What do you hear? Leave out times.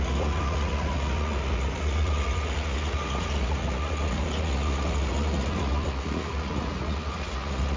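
Bulldozer's diesel engine running with a steady low rumble, while its reversing alarm beeps repeatedly at an even rate.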